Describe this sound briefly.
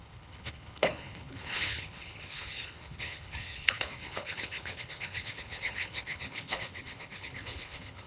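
Pencil scribbling quickly back and forth on paper while shading in a drawing.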